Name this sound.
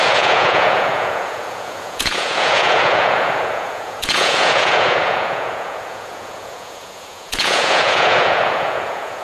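rifle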